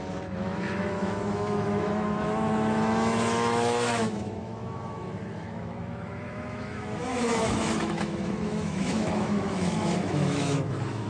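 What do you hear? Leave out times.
Race car engines on a dirt oval.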